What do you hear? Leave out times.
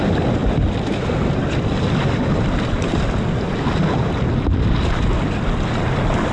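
Rushing whitewater and splashing around a kayak running a creek's rapids, with wind buffeting the microphone.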